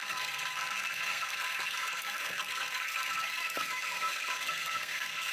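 Hot cooking oil sizzling and crackling steadily in a stainless steel pot, with a dense hiss full of rapid tiny pops as it comes up to frying heat.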